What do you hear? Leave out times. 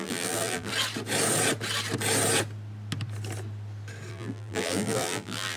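Stihl EZ file run over a 3/8 low profile saw chain, its round file sharpening the cutters while its flat file lowers the depth gauges.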